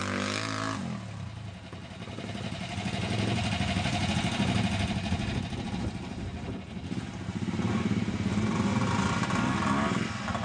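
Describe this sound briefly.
Vintage trial motorcycle engine running at low revs, the throttle opened and closed again and again so the revs rise and fall.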